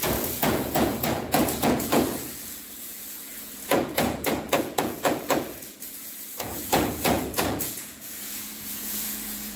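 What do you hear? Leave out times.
Hammer striking the sheet-steel roof of a 1968 Chevrolet Impala, bending down the flange around a freshly cut moonroof opening. It comes as three runs of quick blows.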